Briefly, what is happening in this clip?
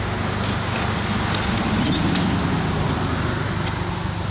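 Light knocks and clicks of wooden panels being handled while a flat-pack A-frame chicken coop is assembled, about three sharp ones, over a steady low outdoor rumble; faint bird chirps now and then.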